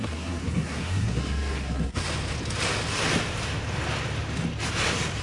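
Hurricane eyewall wind and driven rain beating against a vehicle, with scattered sharp ticks of impacts over a low rumble. About two seconds in, it shifts abruptly to a louder, hissing rush that swells twice.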